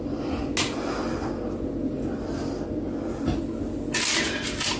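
Handling sounds from cutting soft biscuit dough with a metal bone-shaped cookie cutter and setting the cutter down on the counter: a few light clicks and taps, then two sharper rustling clatters near the end.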